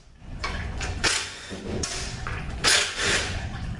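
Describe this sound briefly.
Cordless drill/driver run in short bursts, one after another, backing out the oil pan bolts of a 66RFE automatic transmission.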